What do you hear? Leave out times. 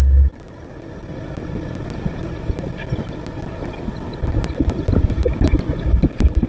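Boat engine running at slow harbour speed, a steady hum.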